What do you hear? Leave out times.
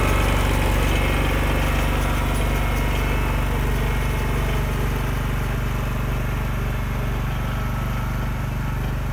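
John Deere 140 garden tractor's single-cylinder engine running steadily while the tractor plows snow with its front blade.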